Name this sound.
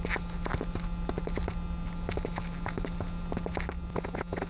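footsteps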